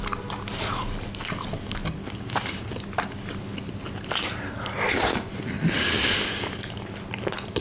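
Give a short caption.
A person biting and chewing food close to the microphone, with many short, irregular wet mouth clicks and crunches. They are eating a chicken wing piece from butter chicken.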